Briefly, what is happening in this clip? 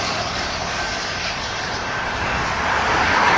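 Light rail train at a grade crossing.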